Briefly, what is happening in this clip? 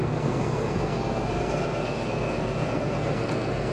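High Speed Train diesel power car running as the train moves slowly past: a loud, steady engine drone.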